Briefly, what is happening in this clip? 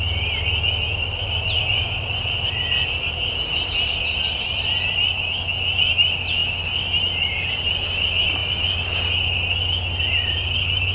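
A dense chorus of frogs calling together in an unbroken high-pitched ring, with a few separate short chirps standing out. A steady low rumble runs underneath.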